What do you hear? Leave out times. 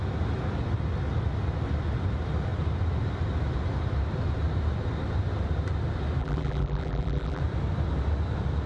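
Steady rumble of airflow and engines in the flight deck of an Airbus A320 in flight.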